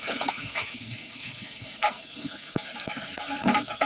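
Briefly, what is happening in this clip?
A steel spoon clinking and scraping in plastic kitchen jars and against a steel pan, in a quick run of sharp clicks and taps with pauses between, as sugar and tea are spooned in for chai. A faint steady hiss runs underneath.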